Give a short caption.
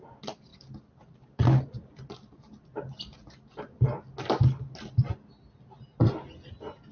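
Scattered light clicks and taps at irregular intervals.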